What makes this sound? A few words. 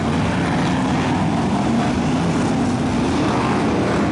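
race car engines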